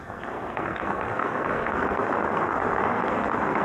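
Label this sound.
audience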